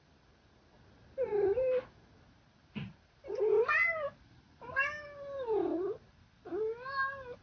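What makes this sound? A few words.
cat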